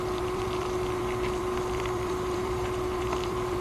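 Boiling water poured from an electric kettle into an instant-ramen packet, a faint steady pour.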